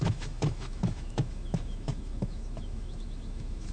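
Footsteps of boots on a hard floor, walking away at a brisk, even pace of about two and a half steps a second, growing fainter until they die out a little over halfway through.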